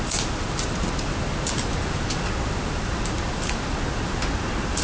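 Scissors snipping through thin polyethylene foam underlayment: several short, crisp clicks at irregular intervals, the loudest about a third of a second in.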